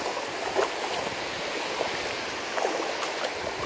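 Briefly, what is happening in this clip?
Feet wading and sloshing through ankle-deep water over a rocky reef flat, against a steady wash of surf and wind.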